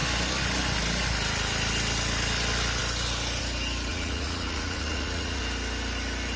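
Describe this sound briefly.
Small 50cc four-stroke engine running steadily on hydrogen gas.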